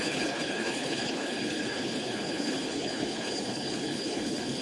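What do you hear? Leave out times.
Taipei Metro C371 series electric train braking along the station platform.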